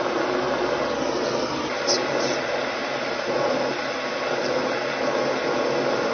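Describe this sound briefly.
Small taps of a metal solder pick on a chain link.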